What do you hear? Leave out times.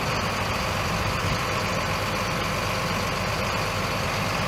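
Caterpillar 3116 6.6-litre inline-six turbo diesel of a GMC C7500 truck idling steadily.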